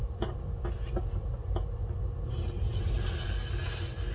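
X-Acto knife blade drawn across paper to cut it: a few light ticks, then a scratchy scraping from about halfway through, over a low steady hum.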